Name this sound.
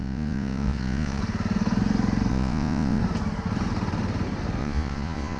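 motorcycle engine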